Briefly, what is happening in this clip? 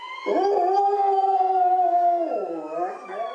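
Golden retriever howling along with a wailing siren: several long howls, each rising, holding a steady pitch and sliding down, over the siren's slow rising and falling sweeps.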